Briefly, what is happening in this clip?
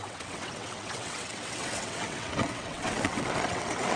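Canoe running down a stream riffle: water rushing and splashing against the hull and paddle.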